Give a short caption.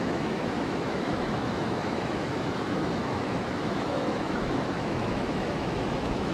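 Fast-flowing creek water rushing steadily.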